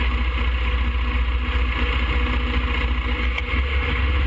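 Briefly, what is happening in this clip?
A 2007 Harley-Davidson Fat Boy's air-cooled Twin Cam 96 V-twin running steadily as the motorcycle cruises along the road, heard from a camera mounted on the bike.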